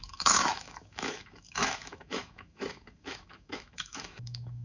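Close-up chewing of a rolled Doritos tortilla chip: a series of crisp crunches, the loudest about half a second in, getting quieter and further apart over the next few seconds.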